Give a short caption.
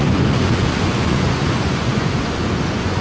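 Steady rush of ocean surf and wind at the shore, with wind rumbling on the microphone.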